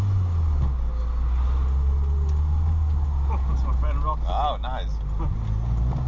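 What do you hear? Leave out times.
Turbocharged Peugeot 205 Dimma engine heard from inside the cabin while driving.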